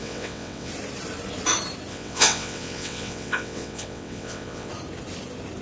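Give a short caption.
Crisp fuchka (panipuri) shells cracking and crunching as they are broken open with the fingers and eaten, with light clinks and wet dabbling from fingers in a small glass bowl of pani. The crackles come scattered and irregular.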